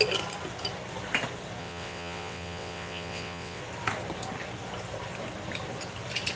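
A few small splashes and drips as a betta fish is tipped from a plastic cup into a basin of water, then occasional single faint drips.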